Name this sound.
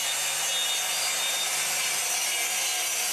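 circular saw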